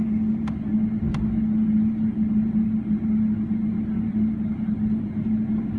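Steady cabin drone of a Boeing 777-300ER taxiing, its GE90-115B engines running at taxi power, with a strong steady hum throughout. Two sharp clicks come a little over half a second apart, about half a second in.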